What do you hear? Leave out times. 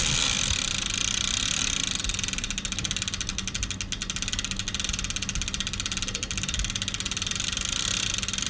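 Bicycle rear wheel and chain turning, the freewheel hub's ratchet clicking rapidly as the wheel spins freely.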